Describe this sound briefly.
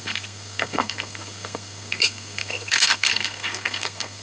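Small plastic toys being handled and set down on a wooden toy shelf: irregular light clicks, taps and rattles.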